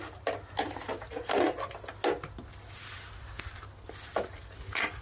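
Plastic Easter eggs clacking against each other and against the plastic basket of a toddler's tricycle as a child handles them. A handful of sharp knocks, the loudest two about one and a half and two seconds in, another near the end.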